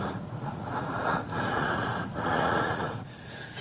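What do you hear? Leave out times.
A man breathing close to the microphone, a string of audible breaths in and out.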